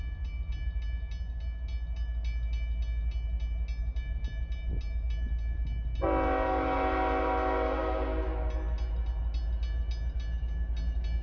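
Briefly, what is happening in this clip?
Canadian National freight locomotive approaching, its air horn sounding two long chords.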